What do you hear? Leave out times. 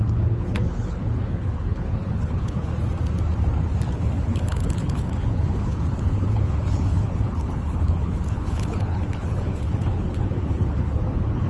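Steady low rumble of road traffic, with a few faint rustles of a paper burger wrapper.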